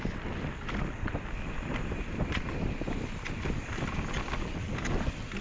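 Specialized Kenevo mountain bike descending a rough dirt trail: a continuous rumble of tyres over the ground mixed with wind on the microphone, and frequent sharp clatters and knocks from the bike over bumps.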